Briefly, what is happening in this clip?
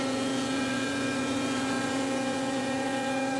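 Forklift battery changer running: a steady electric motor hum with a higher whine above it.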